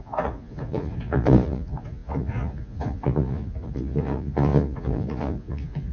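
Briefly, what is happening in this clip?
Irregular knocks and clicks of the hard plastic parts of a kids' electric ride-on car being handled and fitted together during assembly.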